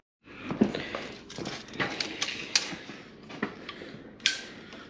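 Steel tape measure being pulled out and handled: scattered light clicks and metallic clatter after a brief break of silence, with a sharper rattle about four and a half seconds in.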